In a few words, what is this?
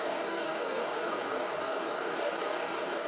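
RC truck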